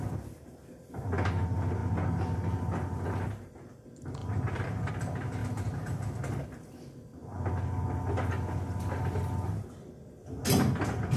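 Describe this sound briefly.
Sharp ES-F950P-GY single-tub top-loading washing machine agitating its wash load.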